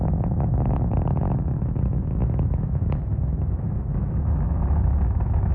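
Falcon 9 first stage's nine Merlin engines heard from the ground during ascent: a loud, steady low rumble shot through with rapid sharp crackles.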